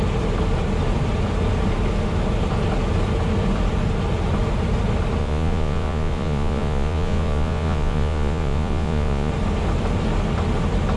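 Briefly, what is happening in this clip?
Semi truck driving at a steady cruise: a constant low engine drone and road rumble with a faint steady hum above it, unchanging throughout.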